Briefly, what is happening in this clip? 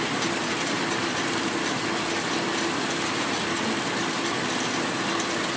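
Textile doubling machines running: a steady, loud whirr of many spinning spindles and their drive gear, with a constant low hum underneath.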